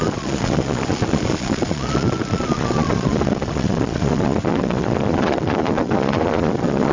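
Wind buffeting the microphone aboard a speedboat running at speed, over the engine and the rush of spray from its wake. A brief wavering high tone sounds about two seconds in.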